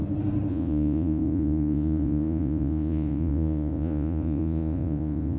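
Steady low mechanical hum with one held, unchanging tone running through it, and a few faint light ticks.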